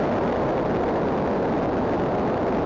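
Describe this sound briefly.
Steady, loud rush of air over an onboard camera on an RC glider in flight, with no clear motor pitch.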